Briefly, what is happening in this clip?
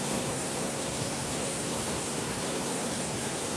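Fast mountain stream rushing in whitewater rapids over boulders: a steady, loud rush of water that does not let up.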